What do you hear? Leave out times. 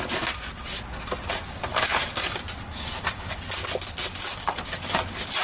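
Brown paper wrapping crinkling and tearing in irregular crackly bursts as it is pulled off a long wooden tool handle.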